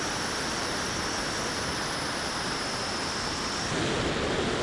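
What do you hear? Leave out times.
Steady rush of airflow over the onboard camera of a 3.2 m model glider in flight.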